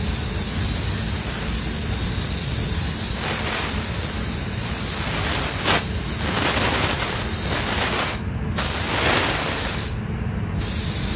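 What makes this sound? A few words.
spray gun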